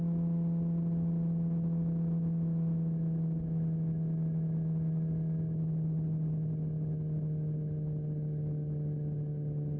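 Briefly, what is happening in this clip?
BMW S1000XR's inline-four engine running at a steady cruise, a strong even note whose pitch slowly drops as the engine speed eases off.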